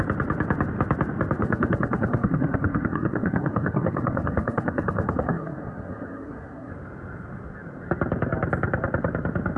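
The AH-1Z Viper's 20 mm M197 three-barrel rotary cannon firing, heard as a rapid, even rattle of about a dozen reports a second. One long burst stops about five and a half seconds in, and a second burst starts a couple of seconds later.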